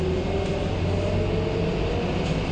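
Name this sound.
bus engine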